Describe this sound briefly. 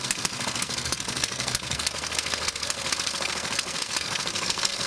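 1910 replica Harley-Davidson single-cylinder engine running on its stand, a rapid, even string of firing beats.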